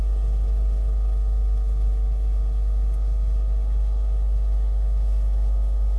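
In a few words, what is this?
electrical hum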